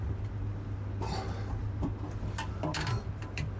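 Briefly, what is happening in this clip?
Hands working a slipped-off water pipe connection under a bar counter, trying to push it back into place.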